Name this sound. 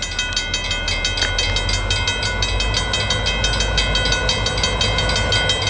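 diesel locomotive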